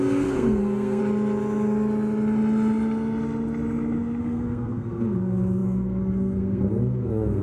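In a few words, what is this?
race car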